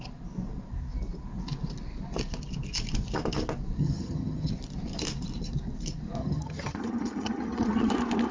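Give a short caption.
Plastic pens and a small pencil-lead case being picked up and set down on a cloth-covered table: faint clicks and light rattling.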